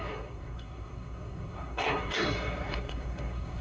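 Torque wrench tightening a stainless steel bull-bar fastener: one sharp metallic click about halfway through, with a short ring after it, over a low steady shop hum.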